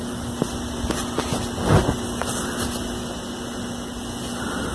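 Low, steady electrical mains hum from a running 1973 Toshiba C321 hybrid tube/transistor colour TV, with a few light clicks and one sharper knock about two seconds in.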